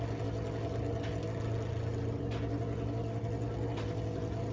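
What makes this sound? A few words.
race car engine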